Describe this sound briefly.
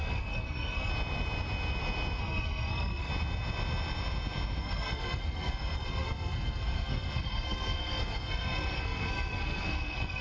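Brammo Empulse R electric motorcycle at a steady highway cruise of about 60 mph in fourth gear: a steady high-pitched whine from the electric motor and drivetrain over a heavy wind rumble on the microphone.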